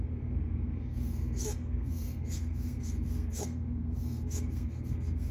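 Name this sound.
air blower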